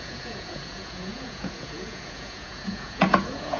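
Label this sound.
frying pan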